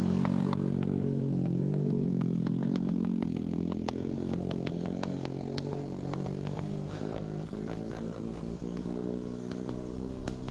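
A small engine running steadily at low revs, slowly fading, with scattered sharp ticks over it.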